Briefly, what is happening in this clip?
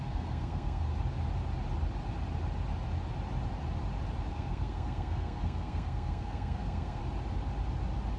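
Steady low road and engine noise inside a car's cabin while it is driven along a highway.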